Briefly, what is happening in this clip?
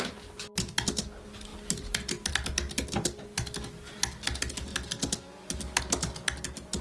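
Chopped vegetables sizzling in a pan on a gas burner.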